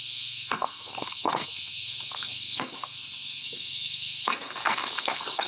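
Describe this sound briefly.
Sledgehammer striking a large stone boulder to split it by hand.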